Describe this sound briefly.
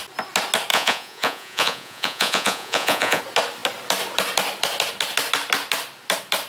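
Pneumatic nail gun firing repeatedly into old railway-sleeper wood, each shot a sharp snap.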